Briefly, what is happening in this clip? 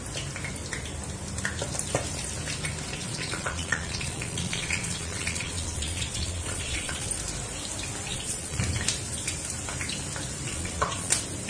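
Jalebi batter frying in hot ghee: a steady sizzle with many small, sharp crackling pops.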